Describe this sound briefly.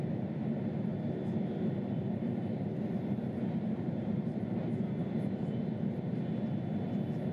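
Running noise of an E2 series Tohoku Shinkansen car at speed, heard inside the cabin: a steady, loud low rumble of wheels and rushing air, with a faint thin high whine above it.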